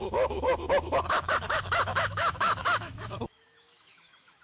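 Chimpanzee calling: a loud, fast series of hoots, about five a second, climbing in pitch as it builds, in the manner of a pant-hoot. It cuts off suddenly about three and a half seconds in.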